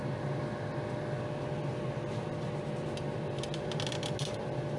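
Nail dust collector's fan humming steadily. There is a sharp click at the start and a quick run of light ticks and scratches about three and a half seconds in, as the applicator works chrome pigment onto a nail tip.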